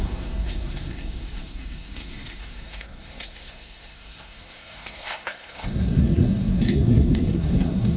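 Scroll-sawn wooden spotlight filter being handled and fitted onto a spotlight: a few light clicks and rattles, then a low rumbling noise from about five and a half seconds in.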